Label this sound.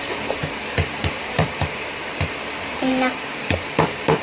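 spoon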